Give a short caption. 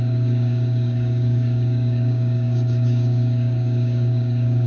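Tormek T4 wet sharpener's electric motor running with a steady low hum.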